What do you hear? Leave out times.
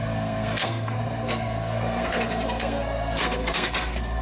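Doosan mini excavator's diesel engine running steadily as it digs, with several sharp knocks from the bucket working the soil.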